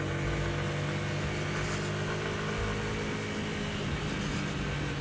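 Romet ZXT 125's small single-cylinder four-stroke engine running at a steady, even pitch while the motorcycle cruises, with steady wind and road rush.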